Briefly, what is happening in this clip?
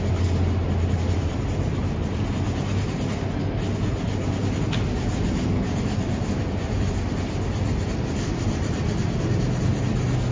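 Coloured pencil scratching and rubbing on paper, faint and continuous.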